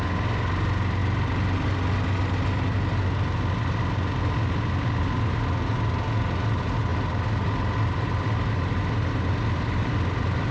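A small vehicle's engine running steadily while driving along at a constant speed: a low, even drone with a thin steady whine above it.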